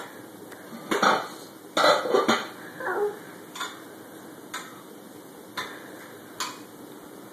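A toddler's brief mouth and throat noises while eating grapes in the first three seconds, then four faint light clicks about a second apart as grapes are handled on a plastic high-chair tray.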